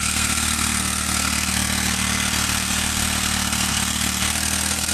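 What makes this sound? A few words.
paddy weeder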